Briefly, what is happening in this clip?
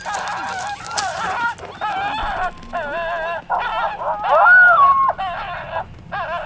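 Canine yelping and howling: an almost unbroken run of high, wavering cries.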